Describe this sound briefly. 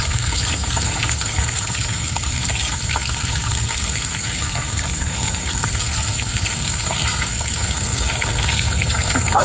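Shallow rocky creek trickling over stones: a steady wash of running water.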